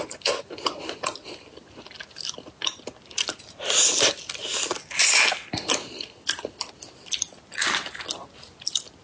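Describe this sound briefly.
Langoustine shells cracked and peeled by hand, mixed with crunchy chewing.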